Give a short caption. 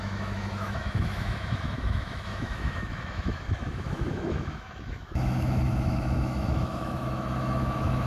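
Mahindra Arjun Novo 605 tractor's 57 hp diesel engine running steadily under load, driving an 8-foot Maschio rotavator that is puddling a flooded field.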